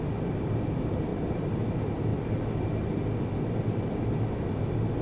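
Steady low hum and hiss of room background noise, with a faint thin high tone running through it.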